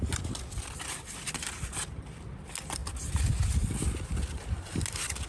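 Rustling and handling noise as eggplant leaves brush against a handheld phone, with scattered sharp clicks and a low rumble.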